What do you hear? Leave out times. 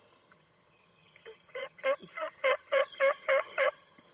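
A turkey yelping.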